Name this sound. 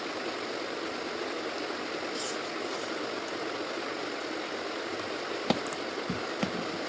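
background noise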